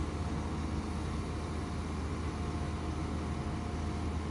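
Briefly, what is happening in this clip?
Diesel engines of SANY hydraulic excavators running steadily under load as the machines lift a wooden cabin, a deep continuous engine drone.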